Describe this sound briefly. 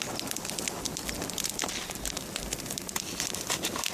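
Small wood cooking fire crackling and popping, a dense, irregular run of sharp snaps.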